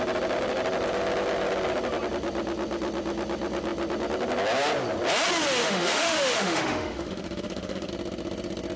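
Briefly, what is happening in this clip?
BMW PR12 production racer's four-cylinder superbike engine idling on the paddock stand through its Remus full exhaust system.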